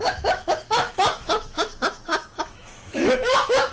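A person laughing in a long run of rhythmic ha-ha bursts, about four a second, louder and more drawn out around three seconds in.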